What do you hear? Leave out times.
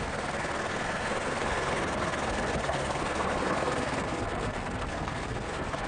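Helicopter engine and rotor noise heard from on board.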